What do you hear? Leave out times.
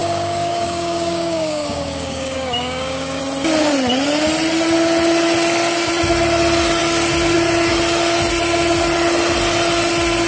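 Electric hand mixer running steadily as its beaters churn a thick carrot cake batter in a bowl, with a steady motor whine.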